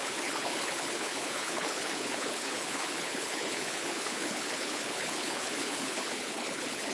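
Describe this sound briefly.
Stream water running steadily, a constant, even rush of flowing water.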